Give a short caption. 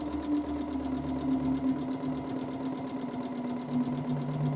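Domestic sewing machine running continuously while free-motion quilting, the needle stitching through the quilt layers; its hum shifts up and down in pitch as it goes.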